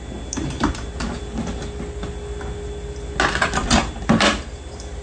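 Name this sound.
USB drive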